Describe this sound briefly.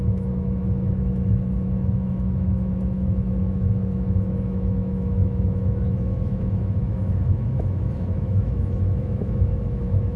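Cabin noise of a regional jet airliner taxiing after landing: its engines running at low power give a steady hum with a few held tones over a low rumble.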